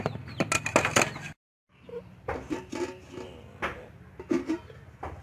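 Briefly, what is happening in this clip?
A wire-mesh sieve clinking and tapping against a metal bowl during sifting, in quick clusters of sharp clicks. After a cut, an aluminium pot lid clinks against its pot, with short farmyard animal calls in between.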